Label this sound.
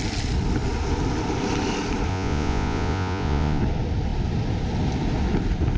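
wind noise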